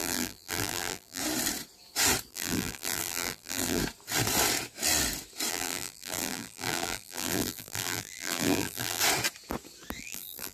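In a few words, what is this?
hand saw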